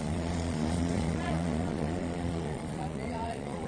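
Street traffic: a motor vehicle's engine running close by, a low steady rumble that swells over the first second or so and then eases off. Faint voices can be heard in the background.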